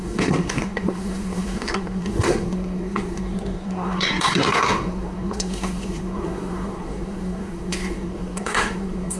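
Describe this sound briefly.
Aluminium pressure cooker on a gas stove.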